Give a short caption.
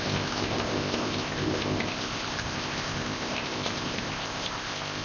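Heavy rain pouring down steadily in a summer thunderstorm.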